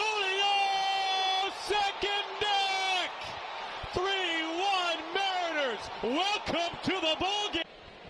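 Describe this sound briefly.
Baseball broadcaster's excited home-run call, yelled in long, drawn-out held notes that bend up and down.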